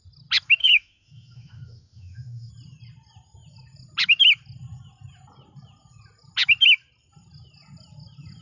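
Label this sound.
bulbul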